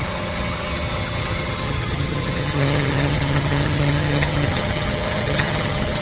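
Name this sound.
scooter engine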